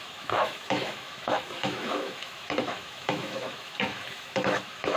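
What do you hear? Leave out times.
Strips of tempe deep-frying in a wok of hot oil: a steady sizzle and crackle, with a spatula stirring through them and knocking and scraping against the pan in frequent sharp clicks.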